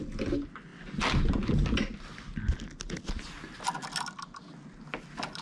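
Irregular clicks, taps and rustling of hand work at an open wall-switch box as the light switch and its wires are pushed aside, with a busier cluster about a second in and one sharp click near the middle.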